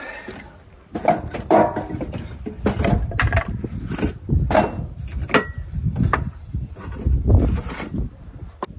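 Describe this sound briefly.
Split firewood logs being unloaded from a hand cart and stacked onto a metal table's shelf.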